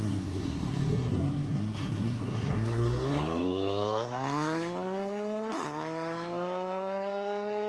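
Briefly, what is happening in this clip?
Volkswagen Golf 7 R's turbocharged four-cylinder through a decatted Armytrix exhaust.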